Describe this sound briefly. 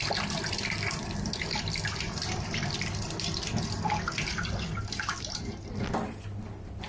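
Tap water running and splashing over a corn cob turned in the stream, falling into a stainless steel sink.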